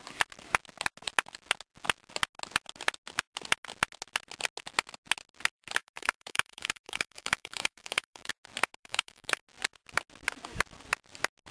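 Scattered applause from a small audience: many separate hand claps, irregular and several a second.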